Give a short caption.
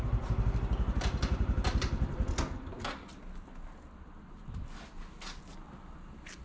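Honda Super Cub C125's single-cylinder four-stroke engine and exhaust running, the pitch rising and falling with the throttle.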